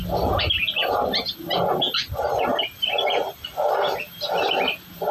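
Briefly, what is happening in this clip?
Sooty-headed bulbuls chirping in quick, bright, high notes.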